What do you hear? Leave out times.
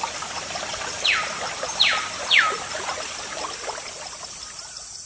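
Bird chirps, each a quick falling whistle, coming in small groups over a steady high hiss of insects.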